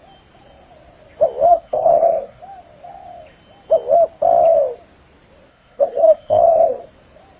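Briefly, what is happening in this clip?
Spotted dove (tekukur) cooing.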